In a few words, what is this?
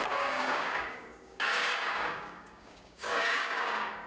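scraping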